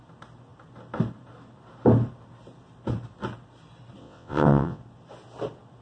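Irregular wooden knocks and thumps, about seven, as a plywood bulkhead panel is handled and bumped into place against the plywood hull; the loudest comes about two-thirds through. A faint steady low hum runs underneath.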